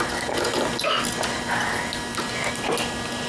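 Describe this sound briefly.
Light irregular metal clicks and scrapes of steel lock wire and pliers being worked through the drilled heads of the connecting-rod bolts in an Ingersoll Rand 242 compressor crankcase, lock-wiring the bolts.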